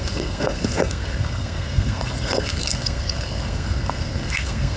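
Irregular small clicks and crunches of a young macaque chewing food held to its mouth, the loudest about four and a half seconds in.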